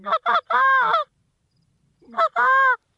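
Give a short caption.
Goose honks: a fast run of short clucking notes ending in a longer honk.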